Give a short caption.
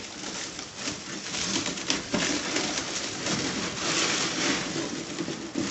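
Crumpled brown packing paper rustling and crinkling as it is pulled out of a cardboard shipping box.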